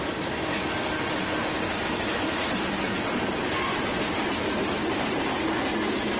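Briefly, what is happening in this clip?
Freight train of tank cars and covered hoppers rolling past close by: a steady, loud rumble of steel wheels on rail, with clickety-clack as the wheels cross the rail joints.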